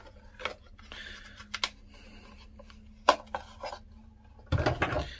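Handling sounds of a tooled leather knife sheath: leather rubbing and the knife being drawn out of it, with a few sharp clicks and a louder rustle near the end.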